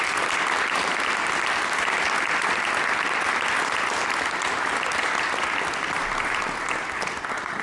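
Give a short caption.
Audience applauding.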